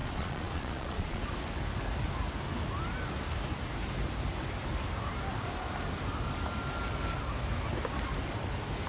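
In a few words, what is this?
insect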